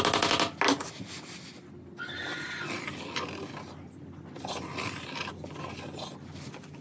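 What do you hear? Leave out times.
Work on a wooden board at a bench.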